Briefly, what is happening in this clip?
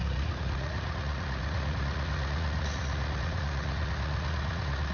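ACE hydra crane's diesel engine running steadily under load as it hoists an overturned truck.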